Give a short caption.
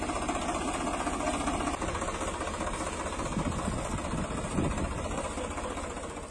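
Tractor engine running with a fast, steady rattle.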